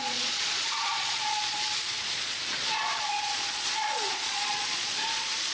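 Dry fallen leaves crackling and rustling as puppies run and tumble through them, with a few short, high calls, some sliding down in pitch.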